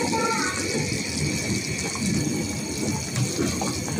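A pot of thin sour curry with Indian olives and small fish boiling: faint, steady bubbling and gurgling of the broth.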